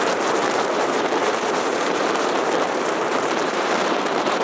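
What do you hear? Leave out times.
Rough sea surging and breaking over low rocks, an unbroken rush of surf with no single crash standing out, mixed with wind on the microphone.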